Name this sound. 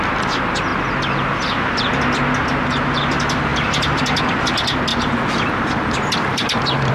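sparrow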